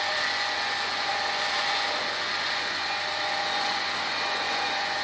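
Airport crash tenders running their engines and fire pumps hard while their roof turrets blast water jets onto a mock aircraft: a loud, steady rushing with several high steady whining tones over it.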